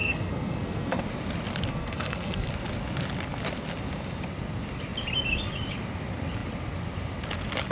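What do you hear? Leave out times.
Clear plastic noodle packaging crinkling and crackling in the hands, with scattered short clicks and knocks, over a steady low rumble of surf.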